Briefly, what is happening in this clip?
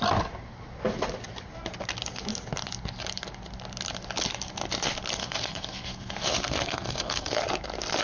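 Trading card packaging being handled and opened by hand: irregular crinkling, crackling and tearing of wrapping and a foil card pack.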